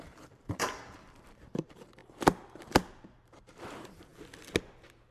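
A package being opened by hand: wrapping tearing and crinkling, with several sharp knocks and taps, the two loudest about half a second apart near the middle.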